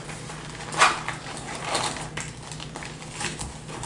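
Stiff new paper pages and a laminated divider of a disc-bound planner being turned and smoothed down by hand: a series of separate paper rustles and crinkles, roughly one a second.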